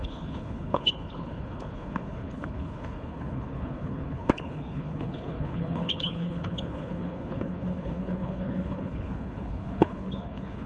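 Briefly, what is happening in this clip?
Tennis ball struck by rackets and bouncing on the court.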